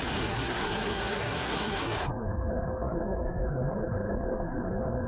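Steady rushing of water pouring from a drain outlet into a concrete canal. The sound turns muffled a little over two seconds in.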